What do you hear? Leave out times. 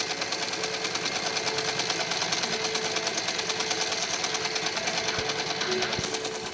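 Usha Janome Allure domestic sewing machine running steadily at speed, its needle stitching fast and evenly. It is sewing two layers of fabric with a gathering foot, gathering the lower layer as it goes.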